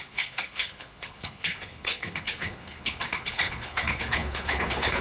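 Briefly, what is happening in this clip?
Hand-pumped hydraulic crimping tool being worked, its pump strokes making a fast run of faint clicks as it builds pressure to crimp a lug onto heavy-gauge battery cable.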